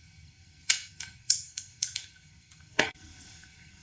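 Light plastic clicks and taps from makeup packaging being handled: a lip gloss tube being closed and set down and a compact picked up, with long acrylic nails clicking on the plastic. About eight sharp clicks, the loudest about three seconds in.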